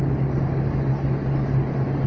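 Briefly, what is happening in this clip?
A steady low hum over an even hiss, unchanging throughout.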